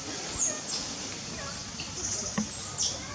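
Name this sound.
animal call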